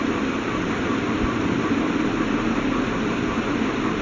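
Steady background hum and hiss, even throughout, with no distinct knocks or squeaks.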